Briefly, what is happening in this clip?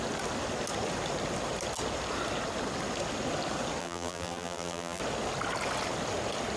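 Steady rush of flowing stream water, with scattered sharp clicks from shells being handled and opened.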